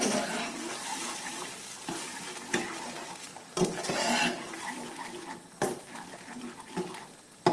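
Carbonara sauce of bacon, mustard and cream stirred in a steel pan: a utensil scrapes and knocks against the pan in irregular clicks over a steady low sizzle.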